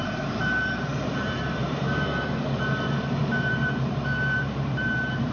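XCMG GR135MAX motor grader's back-up alarm beeping, one beep roughly every three-quarters of a second, as the machine moves in reverse, over the steady running of its diesel engine.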